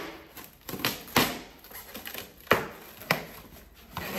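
A cardboard shipping box being cut and pulled open: crinkling packaging broken by several sharp snaps and cracks.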